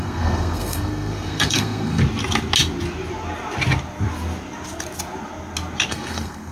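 Scattered light clicks and taps of metal tweezers and a plastic sensor housing being handled, as a small piece of tape is lifted from its backing and pressed onto the wiring inside.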